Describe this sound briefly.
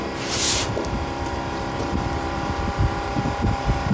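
Steady machine hum with many even overtones.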